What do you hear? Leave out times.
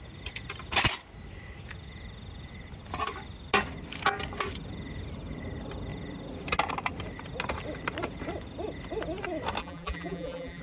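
Wild outdoor ambience: a steady, rapidly pulsing high insect-like trill.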